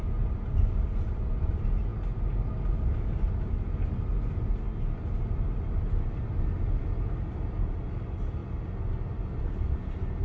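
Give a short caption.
Interior ride noise of a MAN NL323F Euro VI diesel city bus on the move: engine, drivetrain and road noise as a deep steady rumble, with a faint whine drifting in pitch above it, heard from inside the passenger saloon.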